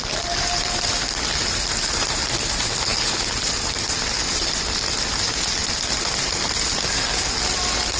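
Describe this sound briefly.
Steady hiss of falling rain, with a few faint short tones in the background.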